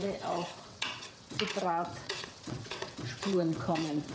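A spatula scraping across a roasting tray in repeated strokes, turning and tossing roast vegetables that sizzle in the hot oven.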